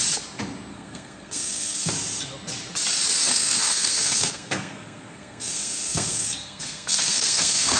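12-station twin-head rotary tart machine cycling: loud bursts of compressed-air hiss, each about a second long with short pauses between, and a low thud now and then as the heads work.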